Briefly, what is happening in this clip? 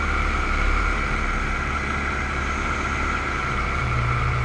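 Small camera drone's electric motors and propellers whirring steadily, heard close up from the onboard camera.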